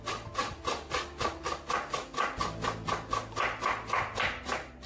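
Kitchen knife chopping leek on a wooden cutting board: a steady run of sharp knocks, about four a second.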